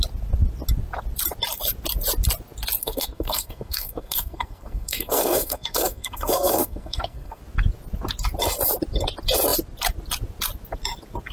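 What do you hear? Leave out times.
Close-miked eating of noodles in broth.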